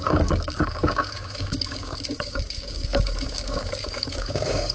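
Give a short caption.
Underwater sound picked up by a camera mounted on a speargun: a steady crackle of many small clicks over a faint constant whine.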